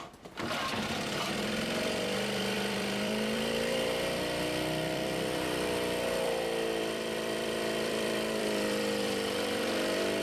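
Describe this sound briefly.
Small 1963 Johnson 5 1/2 hp two-cylinder two-stroke outboard running.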